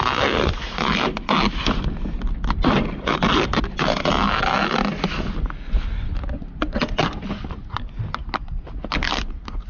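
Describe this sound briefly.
Utility knife slicing and scraping through greenhouse plastic film along the metal channel, with crackling of the film as it is handled, to cut out the fan's vent opening.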